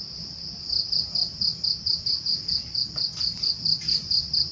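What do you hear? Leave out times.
Insects chirping in a steady high buzz that breaks into fast, even pulses in stretches.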